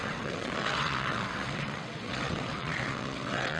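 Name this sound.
dirt bike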